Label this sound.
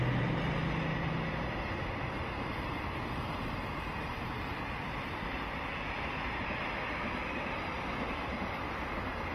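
train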